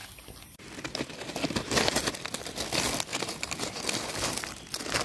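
Dry leaf litter crackling and rustling as a hand rummages through it to pull up mushrooms, starting about half a second in and going on in dense, irregular crackles.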